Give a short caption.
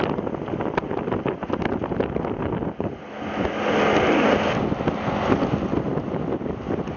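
Steady vehicle rumble mixed with wind noise on the microphone, with a few faint knocks.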